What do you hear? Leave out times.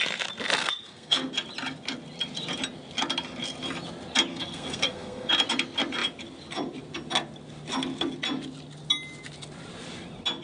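Ratchet spanner clicking in short runs as the nuts are tightened on the bolts that hold anode straps through a steel keel.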